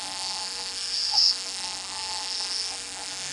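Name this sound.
cricket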